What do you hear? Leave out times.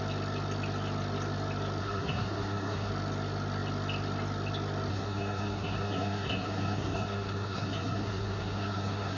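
Aquarium pump running: a steady low hum with faint water trickling and tiny bubbling ticks.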